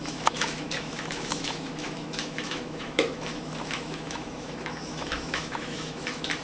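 A Dogue de Bordeaux eating dry kibble from a stainless-steel bowl: irregular crunching and clicks of food and muzzle against the metal bowl, with a burst of louder clicks near the end.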